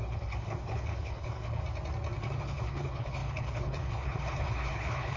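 The Mirage's man-made volcano erupting, with gas flames shooting from its peak and across the lagoon: a loud, steady deep rumble.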